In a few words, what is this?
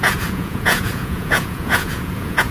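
pastel pencil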